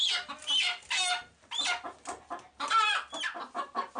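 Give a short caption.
Chickens clucking and calling continuously in many overlapping short, high calls.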